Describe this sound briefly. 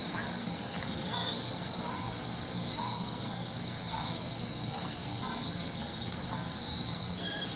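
Outdoor ambience: a steady high-pitched insect trill, with scattered short bird chirps and a low steady hum underneath.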